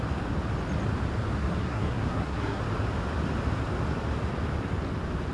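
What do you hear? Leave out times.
Large cruise ship, the MSC Grandiosa, moving slowly into harbour: a steady deep rumble of its engines and propulsion, with a constant drone low in pitch under a broad wash of noise. A few faint high chirps sound briefly over it.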